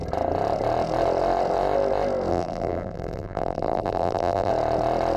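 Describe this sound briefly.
Homemade go-kart's small engine idling with a rapid, even putter.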